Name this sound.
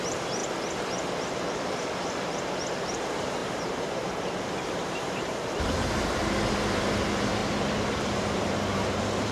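river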